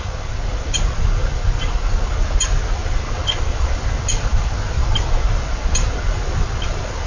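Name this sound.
computer mouse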